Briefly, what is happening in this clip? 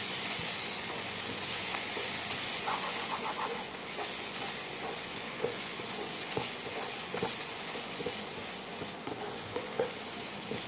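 Mutton chukka with shallots and coriander leaves sizzling steadily as it fries in a pan. A wooden spatula stirs through it, scraping and knocking lightly against the pan now and then.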